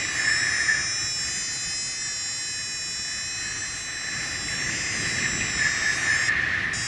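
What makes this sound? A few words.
wind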